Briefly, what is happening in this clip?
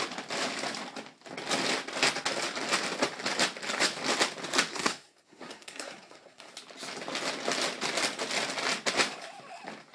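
Large plastic dog food bag crinkling and rustling as a pug digs its head inside it and shoves it across the floor. The rustling comes in several bouts with short pauses between.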